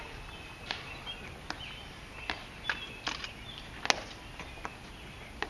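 Ceremonial guards' metal-tapped shoes clicking on stone pavement as they march, one sharp click about every 0.8 seconds. The loudest click comes about four seconds in.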